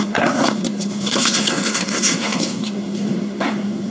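Hands handling a cardboard cosmetic box and a plastic blush compact: a string of light clicks, taps and rustles, thickest in the first couple of seconds and then trailing off.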